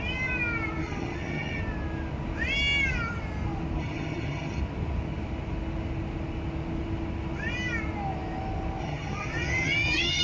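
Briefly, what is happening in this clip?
Cats meowing at each other in a face-to-face standoff: about ten drawn-out calls that rise and fall in pitch, spaced by short pauses.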